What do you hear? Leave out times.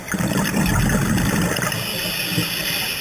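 Scuba diver breathing through a regulator underwater.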